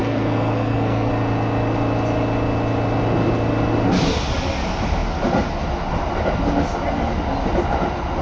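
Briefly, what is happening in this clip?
A local train running, heard from inside the carriage.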